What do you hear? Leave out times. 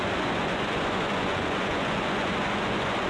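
E-flite Leader RC model plane's motor and propeller with rushing airflow, heard from a camera mounted on the plane: a loud, unchanging noise with a constant hum under it.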